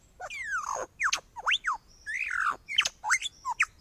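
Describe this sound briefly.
Lyrebird singing close by.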